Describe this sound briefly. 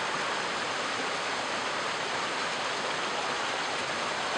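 Steady rushing of a shallow forest stream running past rocks.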